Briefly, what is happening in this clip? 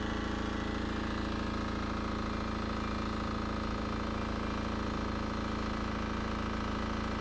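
Diesel engine of a motorised aircraft passenger-stair unit running with a steady rattle.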